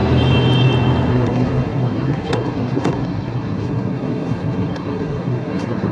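Steady city-street background of passing traffic, with a sharp click about three seconds in. The last tones of an eerie film score fade out in the first second.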